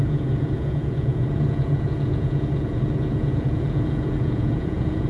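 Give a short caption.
Vehicle engine running steadily under way, a constant low drone heard from inside the cab.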